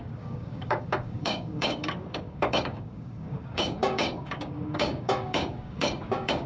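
Hammer striking steel parts of a car's wheel hub, about twenty sharp ringing blows in quick irregular groups, roughly three a second.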